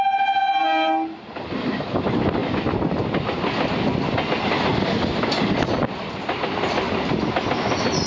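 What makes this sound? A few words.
train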